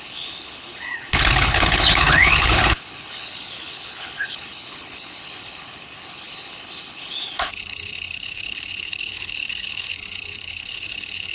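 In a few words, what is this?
bench grinder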